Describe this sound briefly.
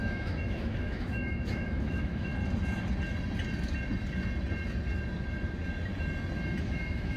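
Canadian National freight train's covered hopper cars rolling past: a steady rumble of wheels on rail.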